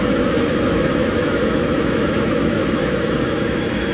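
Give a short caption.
Steady cabin noise of an airliner in cruise: engine and airflow noise heard from inside the cabin.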